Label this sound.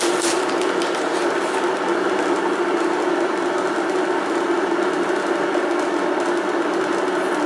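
foil packet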